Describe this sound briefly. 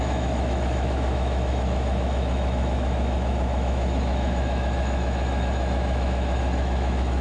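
DM30AC diesel locomotive standing and idling.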